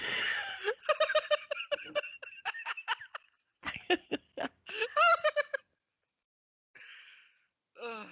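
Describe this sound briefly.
People laughing, with gasps and a few unclear words mixed in.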